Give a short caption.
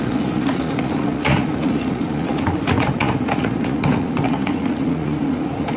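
Red fidget spinner spinning on a tabletop: a steady whir that slowly fades as it winds down and stops.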